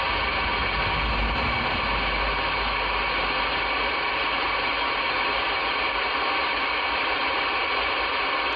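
Steady static hiss from a Midland Alan 9001 CB radio's speaker between transmissions on the 11-metre band, with a brief low rumble about a second in.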